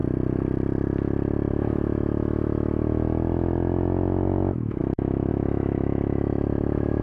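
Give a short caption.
Small dirt bike's engine running under way.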